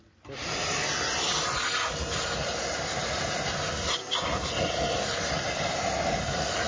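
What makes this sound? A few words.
wet vac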